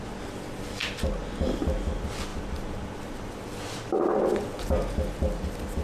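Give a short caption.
Butcher's twine being drawn tight and knotted around a rib of beef.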